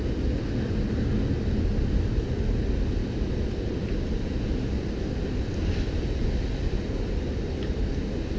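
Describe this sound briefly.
Strong wind buffeting the microphone as a steady low rumble.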